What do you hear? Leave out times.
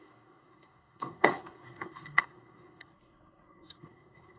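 Server CPU heatsink being seated on a motherboard and its mounting screws turned down with a screwdriver: scattered small metal clicks and scrapes.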